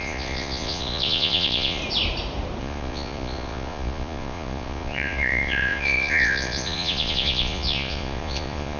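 A songbird singing two similar phrases about six seconds apart, one near the start and one past the middle. Each phrase is a few short whistled notes that run into fast, high trills. A low, steady rumble runs beneath.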